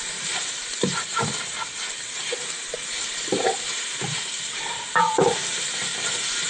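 Diced peppers, onion and garlic frying in butter in a stainless steel pot, a faint sizzle, while a spatula stirs and scrapes the pan bottom; two louder knocks of the spatula against the pot about two-thirds of the way through.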